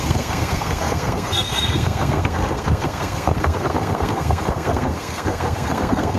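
Wind buffeting a phone's microphone: a loud, gusting rush of noise, heaviest in the low end.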